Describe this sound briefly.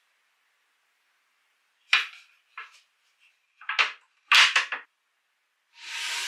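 Wooden pieces knocking and clicking together as a rubberwood tabletop with wooden dowels is handled against a teak frame.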